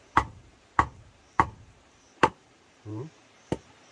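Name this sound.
wooden mallet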